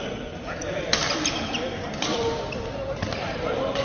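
Badminton racket strikes on a shuttlecock during a doubles rally: two sharp hits a little over a second apart, ringing in a large sports hall.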